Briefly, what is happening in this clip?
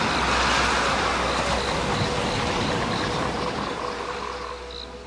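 A surf-like rushing noise in the show's soundtrack swells and ebbs over a low steady hum.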